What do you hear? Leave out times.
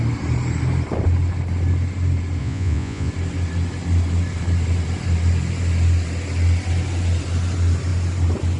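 Irish Rail 29000 class diesel multiple unit pulling out of the station past the platform, its underfloor diesel engines running under load with a steady low drone.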